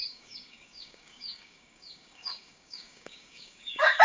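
A small bird repeating short, faint, falling chirps, two or three a second; near the end a rooster starts crowing loudly.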